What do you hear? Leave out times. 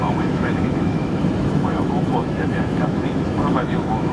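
Steady roar of engine and airflow noise inside a jet airliner's cabin during the climb after takeoff, with passenger voices murmuring faintly in the background.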